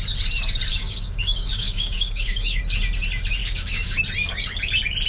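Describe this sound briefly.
Caged European greenfinches twittering and singing almost without a break, in fast runs of high trilling notes.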